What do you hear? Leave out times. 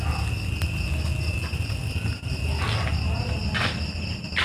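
Crickets trilling steadily at one high pitch over a low rumble of handling noise.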